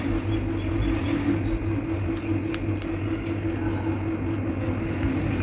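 A steady, low background hum, with a few faint clicks.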